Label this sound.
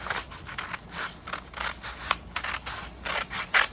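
scissors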